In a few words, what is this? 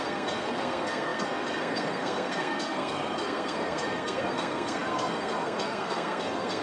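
floodwater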